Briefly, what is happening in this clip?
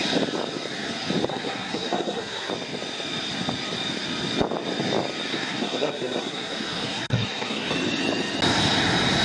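F-35B fighter jets' F135 turbofan engines running on the ground: a steady high-pitched whine over a broad jet rush.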